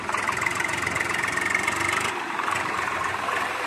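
Swaraj 735 FE tractor's diesel engine working hard under load, pulling a loaded trailer through sand, its exhaust beat steady and even.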